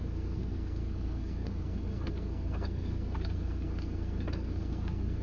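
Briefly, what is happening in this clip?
Steady low hum of a car cabin.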